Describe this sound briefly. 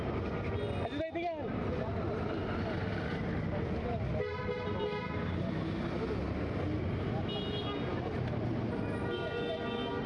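Busy street ambience: steady traffic noise with several short vehicle horn toots and background voices.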